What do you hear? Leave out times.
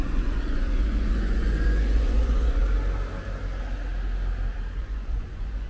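Street traffic.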